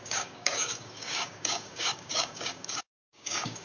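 A wooden spatula scrapes dry semolina around a non-stick pan as it roasts, in quick repeated strokes, about three a second. The sound cuts out completely for a moment near the end, then resumes.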